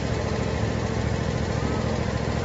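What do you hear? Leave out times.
Miniature train locomotive's engine idling steadily while the train stands on the track, with a faint murmur of voices over it.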